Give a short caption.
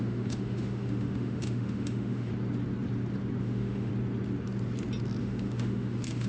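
A hand wire stripper working on 12-gauge wire insulation: a scattering of short, sharp metallic clicks and snips, over a steady low hum.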